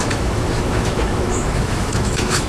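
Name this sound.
remote control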